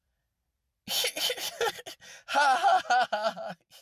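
A man's voice making a non-word vocal sound after a short silence: breathy at first, then voiced with a wavering pitch, lasting about three seconds.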